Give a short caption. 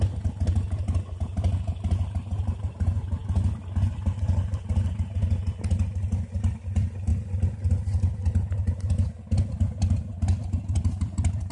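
Harley-Davidson Sportster 1200's air-cooled V-twin, fitted with a Screamin' Eagle engine kit, idling steadily with a loud, low pulsing exhaust note.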